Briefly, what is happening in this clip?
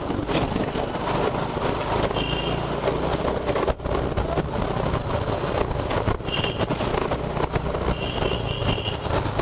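TVS Jupiter scooter ridden through city traffic, heard from a helmet-mounted camera mic: a steady rumble of engine, road and wind.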